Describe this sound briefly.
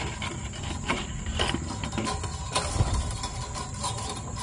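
Irregular clicks, taps and light scraping of small hard objects being handled, with a few louder knocks, over a faint steady high-pitched whine.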